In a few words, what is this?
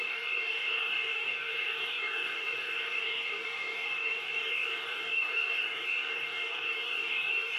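train horn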